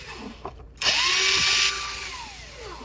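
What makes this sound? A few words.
electric screwdriver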